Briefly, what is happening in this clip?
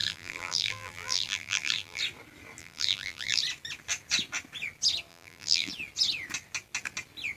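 Many small birds chirping busily and without pause, with a faint low hum underneath in places.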